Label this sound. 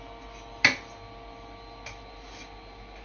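clicks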